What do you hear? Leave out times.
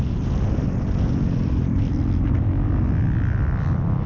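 Honda motocross bike's engine under hard riding, revving up and backing off over and over, its pitch climbing and dropping as the rider works the throttle and shifts.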